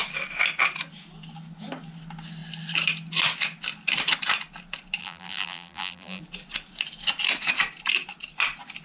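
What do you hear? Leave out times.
Screwdriver and pliers scraping, clicking and tapping on the metal base of a CB radio antenna as its contact points are cleaned.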